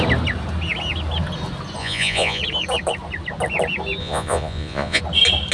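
Young Aseel chickens peeping: a rapid run of short, high, arched chirps, with a few sharp clicks near the end and a steady low hum underneath.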